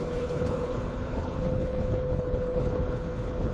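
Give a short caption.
Motorcycle cruising at motorway speed: wind rushing over the microphone and the engine running, with a steady droning tone.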